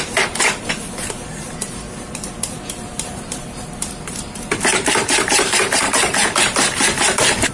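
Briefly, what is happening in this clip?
Wire whisk beating a dissolved ube milkshake-powder mixture in a plastic basin.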